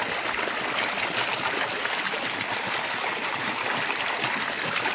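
Water running and trickling steadily in a small stream, with a brief drop-out near the end.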